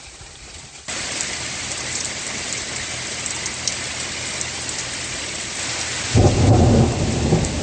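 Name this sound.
thunderstorm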